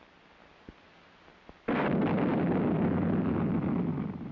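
Two faint clicks, then about two seconds in the sudden roar of an Honest John solid-fuel artillery rocket being launched. The roar holds for about two seconds and then fades away.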